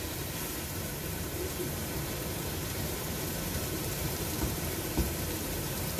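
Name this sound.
frying food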